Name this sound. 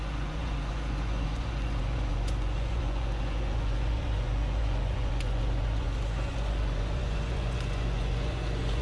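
truck engine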